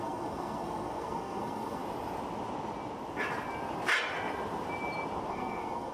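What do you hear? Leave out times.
Forklift running steadily over factory machinery noise.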